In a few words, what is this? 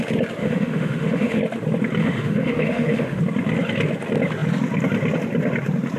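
boat engine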